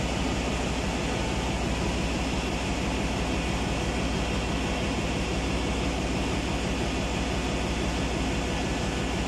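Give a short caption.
Steady drone of a ship's engine room: machinery and ventilation running evenly, a dense hum with a few steady tones and no change in level.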